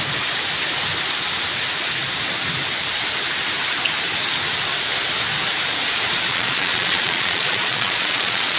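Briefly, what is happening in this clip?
Heavy rain pouring steadily onto a flooded paved yard and garden plants: an even, dense hiss of drops splashing into standing water.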